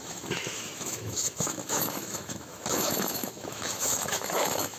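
Rustling of a nylon school backpack being handled while its pockets are opened, with two louder rustles, about three seconds in and again near the end.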